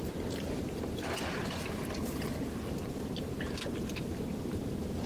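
Steady low rumble of a car idling, heard inside its cabin, with scattered small clicks and rustles of eating and of handling food wrappers and a drink cup.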